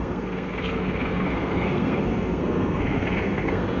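A steady, low mechanical drone with a constant hum, and an even noise layered over it.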